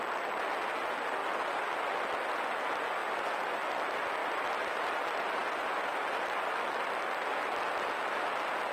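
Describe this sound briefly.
Loud, steady rush of airflow and propeller noise picked up by a camera carried aboard a small fixed-wing UAV in flight, with no clear engine pitch standing out.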